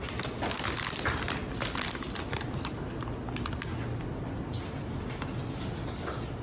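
Crackling rustle of a paper bag being lowered over a cat's head, then from about halfway a steady high trill of crickets chirping.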